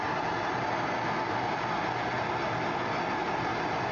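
Hand-held gas torch flame blowing steadily into a melting dish, melting down silver. A loud, even rushing hiss that doesn't change.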